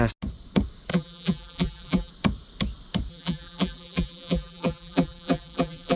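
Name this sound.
knife chopping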